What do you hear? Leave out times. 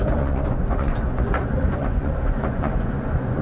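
Tram running along its rails, heard from inside: a steady low rumble with a few sharp clicks scattered through it.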